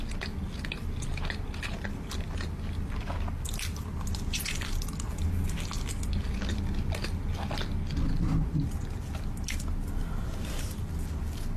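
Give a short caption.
A person biting and chewing pizza close to a microphone: many short, crisp crackles of crust amid wet chewing.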